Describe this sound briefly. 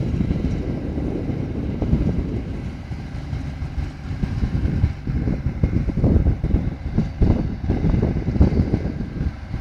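Tractor engines and a towed potato harvester running steadily in the field, mixed with gusty wind buffeting the microphone.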